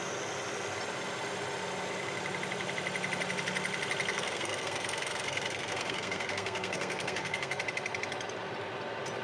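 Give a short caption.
Metal lathe running while a boring bar cuts inside a cast iron casting, a light cut that opens up the bore.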